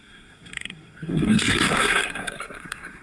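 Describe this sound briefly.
Scuba regulator breathing underwater.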